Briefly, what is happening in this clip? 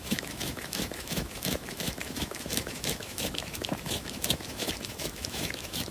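A cat eating a slice of banana.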